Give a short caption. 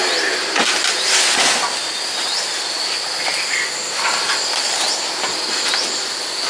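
Insects chirring steadily at a high pitch, with scattered sharp taps and knocks.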